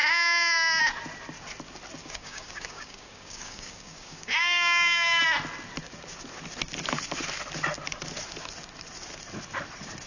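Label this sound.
sheep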